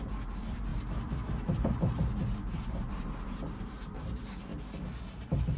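Stiff 1-inch hog's-hair bristle brush scrubbing oil paint onto a gesso-primed canvas: a steady rubbing of bristles on canvas made of many short strokes, stopping just before the end.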